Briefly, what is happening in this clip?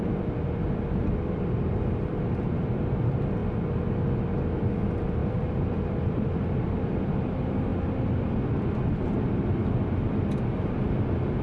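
BMW E46 M3 heard from inside the cabin, cruising at a steady speed: the S54 inline-six drones low under a dense, even rumble of road noise, with a few faint ticks.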